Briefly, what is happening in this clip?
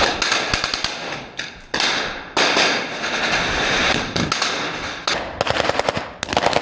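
Rapid gunfire from several assault rifles: automatic bursts and quick single shots that run almost without a break, with a few short pauses.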